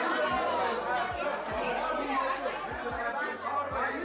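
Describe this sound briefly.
A group of people talking over one another: overlapping chatter with no single clear voice.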